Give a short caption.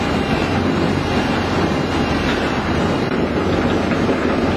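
WEIMA WLK15 single-shaft shredder running under load, its rotor cutting through cellulose pulp: a steady, dense mechanical noise with a low hum and scattered light knocks.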